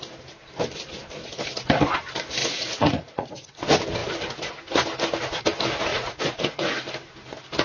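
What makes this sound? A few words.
hand washing laundry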